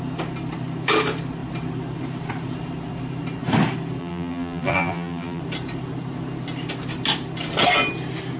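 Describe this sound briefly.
Kitchen clatter of dishes, pans and utensils: scattered clinks and knocks.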